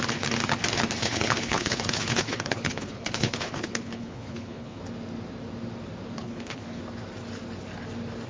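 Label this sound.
firework fountain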